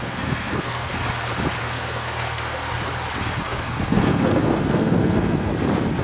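A boat's motor runs with a steady low hum under wind buffeting the microphone and choppy water sloshing. The wind noise swells louder about four seconds in.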